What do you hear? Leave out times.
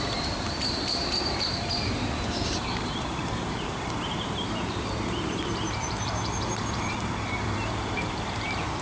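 Evening outdoor ambience.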